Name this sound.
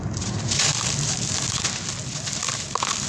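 crumbling powder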